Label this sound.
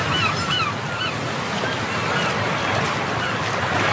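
bird calls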